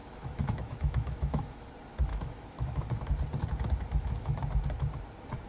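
Typing on a computer keyboard: a quick run of keystrokes, a short pause about one and a half seconds in, then a longer run of keystrokes that stops shortly before the end.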